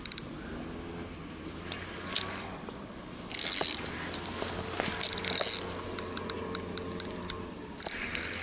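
Spinning reel's drag buzzing in several short bursts as a hooked silver carp pulls line off the spool, with separate sharp clicks from the reel in between.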